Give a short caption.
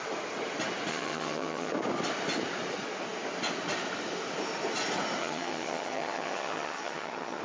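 NS Sprinter Lighttrain electric multiple unit pulling away.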